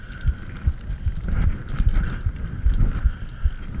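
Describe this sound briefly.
Mountain bike being washed with a garden hose, water spattering on the frame close to the camera.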